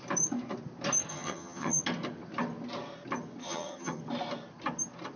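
Irregular mechanical clicks and knocks, about two a second, with faint short high squeaks, as the cab of a Mack MH633 cab-over truck is being tilted up on its lift.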